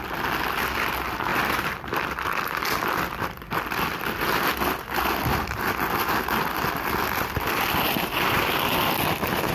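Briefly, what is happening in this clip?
Plastic courier mailer bag and crumpled wrapping crinkling and rustling continuously as they are handled and the contents are pulled out.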